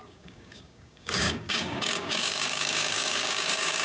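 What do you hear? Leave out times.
Cordless impact driver hammering screws through a steel hold-down bracket into a wood stud, with no pilot holes drilled.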